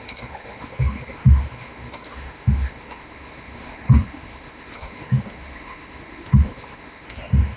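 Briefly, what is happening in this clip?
Computer mouse clicking at an irregular pace, single clicks and quick pairs, with a few soft low thumps among them.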